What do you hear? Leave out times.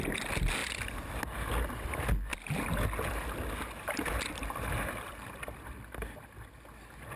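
Whitewater rapids rushing and splashing over a kayak's bow and the camera mounted on it, with sharp slaps of water on top.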